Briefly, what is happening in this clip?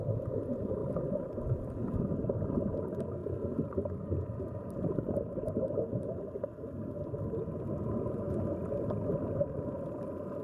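Underwater ambience: a dense, steady low rumble and gurgle of water and rising air bubbles, muffled as heard underwater, with a faint steady hum in the background.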